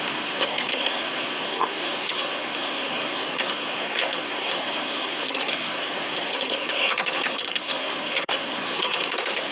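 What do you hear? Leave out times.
Typing on a laptop keyboard.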